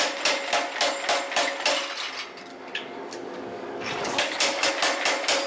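Power hammer striking a hot wrought iron billet in a fast, even run of blows, about three a second, to draw it out into a bar. The blows stop for about a second and a half midway, leaving the machine's running hum, then start again.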